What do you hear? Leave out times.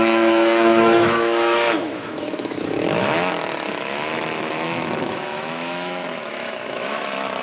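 Single-cylinder two-stroke gas engine (DLE-35RA) and propeller of a 75-inch Extra 330 LT model aerobatic plane flying overhead. Its pitch sweeps up and down again and again with throttle changes and passes.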